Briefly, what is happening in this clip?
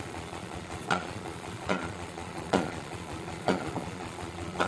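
Band sawmill machinery running steadily.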